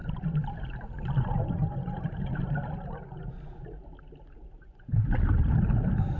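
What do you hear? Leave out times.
Scuba regulator breathing heard underwater.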